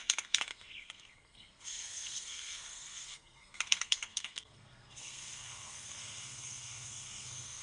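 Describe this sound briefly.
Aerosol chain-cleaner spray hissing in many short bursts onto a motorcycle's drive chain, stopping and starting.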